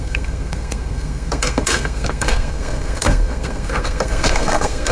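Cardboard packaging being handled and opened by hand: a run of scattered taps, clicks and scrapes, the sharpest two about three and four and a half seconds in.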